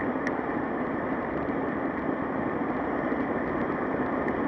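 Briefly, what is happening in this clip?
Steady rushing wind and road noise from moving along a road at speed.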